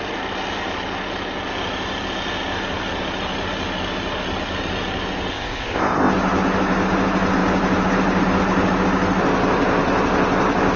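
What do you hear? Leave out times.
A mobile crane's engine and hydraulics running steadily.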